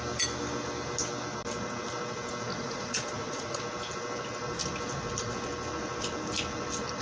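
Sparse wet clicks and smacks of a mouth sucking and chewing a lemon slice close to a clip-on microphone, over a steady low hiss, with a sharper cluster of clicks near the end.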